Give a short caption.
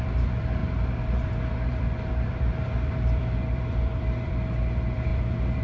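Cabin noise inside an Adtranz-CAF Airport Express train running at speed: a steady low rumble of wheels on rail.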